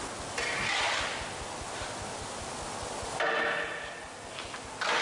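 Metal clanks from sheet steel and the clamp bar of a Magnabend electromagnetic sheet-metal folder as a workpiece is positioned and clamped. There are three sudden knocks, one just under a second in, one about three and a half seconds in and the loudest near the end, each dying away with a short metallic ring.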